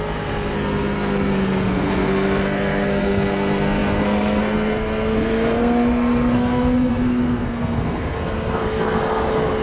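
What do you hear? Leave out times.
Motorcycle engine heard from on board at speed on a racetrack.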